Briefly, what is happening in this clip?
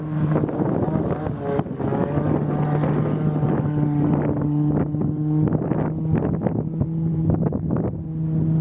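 Rally car engine revving hard as the car accelerates on a gravel stage. Its pitch climbs, drops and climbs again through several gear changes.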